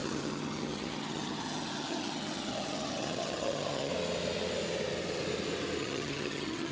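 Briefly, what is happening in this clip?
A Pilatus PC-12/47E's single Pratt & Whitney PT6A-67P turboprop engine and propeller are running as the aircraft taxis.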